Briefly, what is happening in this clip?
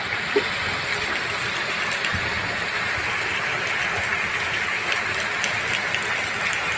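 Heavy rain falling steadily on paving stones and puddles, an even rushing hiss.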